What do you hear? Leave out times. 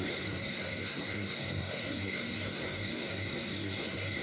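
Thin stream of tap water running steadily into a kitchen sink, a soft even hiss.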